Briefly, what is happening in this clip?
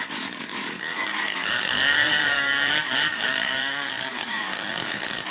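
Stihl 070 two-stroke chainsaw ripping lengthwise through a large log. The engine runs at high speed throughout, its pitch repeatedly sagging and recovering as the chain bogs under load in the cut.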